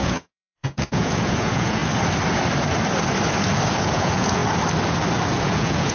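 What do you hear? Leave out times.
Steady rumble of city street traffic.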